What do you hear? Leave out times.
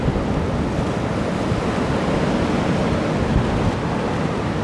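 Ocean waves breaking and whitewater washing toward the shore in a steady, continuous rush, with some wind buffeting the microphone.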